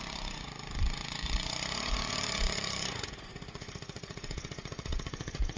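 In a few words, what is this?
footsteps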